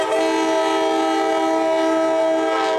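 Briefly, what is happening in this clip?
Metra commuter train: a steady hum while it stands.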